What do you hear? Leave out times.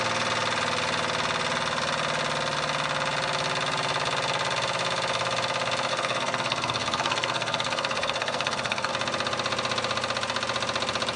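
Wilesco D24 model steam engine running fast, a steady mechanical whirring hum from its spinning flywheel and drive.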